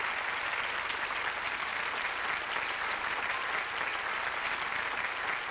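A group of children clapping their hands: steady, dense applause.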